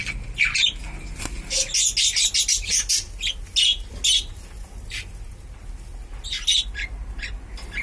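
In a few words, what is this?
cockatiel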